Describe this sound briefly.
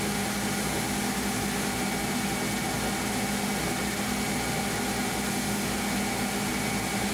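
Belt grinder running steadily while a knife handle is shaped against the belt, a constant motor hum with belt hiss.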